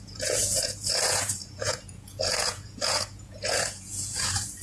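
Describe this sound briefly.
Close-up crunching and chewing of Pringles potato crisps.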